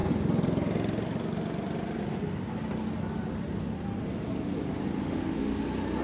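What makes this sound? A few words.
go-kart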